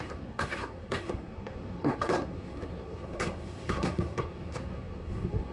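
Cauliflower florets and a plastic slotted spoon knocking against a glass baking dish: scattered light clicks and taps, the loudest about two seconds in.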